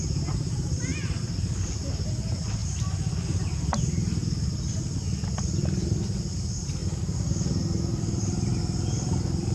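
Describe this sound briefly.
A steady, high-pitched insect chorus with an even pulse, over a low rumble.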